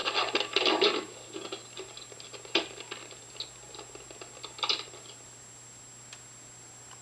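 Camera handling noise: rustling, scraping and clicking right against the microphone, dense for about a second and a half, then scattered clicks and a short burst of rustling about four and a half seconds in.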